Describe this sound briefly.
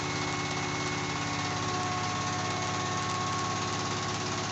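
A 25 HP stationary diesel engine running flat out, driving a belt-driven flour mill (atta chakki) that is running with it. The two make a loud, steady noise with a constant hum and does not change.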